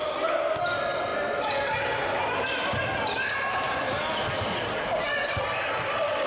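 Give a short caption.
Basketballs bouncing on a hardwood gym floor, repeated sharp knocks, among indistinct voices echoing in a large gym.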